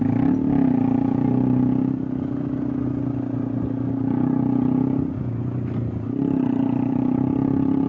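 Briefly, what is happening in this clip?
Motorcycle engine running on the move over a rough road.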